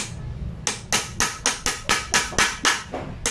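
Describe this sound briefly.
Hammer tapping a hydraulic floor jack's pump plunger, fitted with a new O-ring, down into its bore against trapped pressure.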